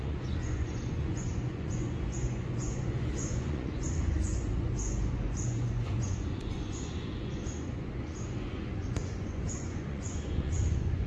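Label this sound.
chirping animal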